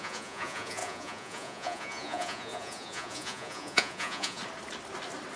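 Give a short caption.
Steady rain falling on trees and nearby surfaces.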